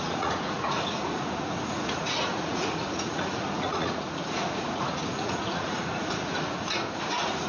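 Steady rushing noise of commercial gas burners and the kitchen extraction hood, with metal ladles scraping and clanking against wide steel cooking pans as curry is stirred. A few sharper clanks stand out, two close together near the end.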